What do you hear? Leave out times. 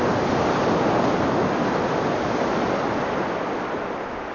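Ocean surf washing onto a beach.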